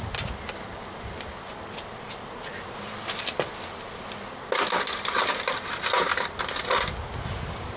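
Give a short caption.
Scattered metallic clinks, clicks and jangles of hand tools and fasteners being handled.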